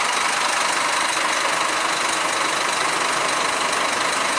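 Scania K360 coach's diesel engine idling, heard up close at its louvred engine-bay grille as a loud, steady run. It cuts off abruptly near the end.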